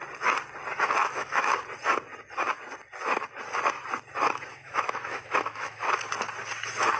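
Close-up crunching of refrozen mixed-berry ice chunks being bitten and chewed: a quick, irregular run of sharp cracks, several a second.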